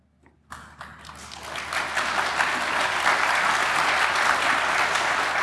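Audience applauding to welcome a speaker: a few scattered claps start just under half a second in and swell into steady applause by about one and a half seconds in.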